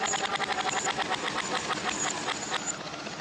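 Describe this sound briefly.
Tractor engine running the log winch, played backwards.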